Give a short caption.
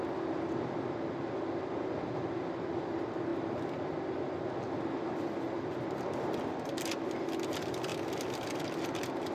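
Road and engine noise inside a small car's cabin at highway speed: a steady tyre rumble with a low engine drone.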